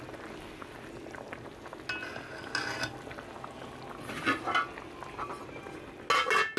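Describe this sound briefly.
Potato curry simmering in a pan with a steady bubbling hiss while a metal ladle stirs it, giving a few ringing clinks against the pan.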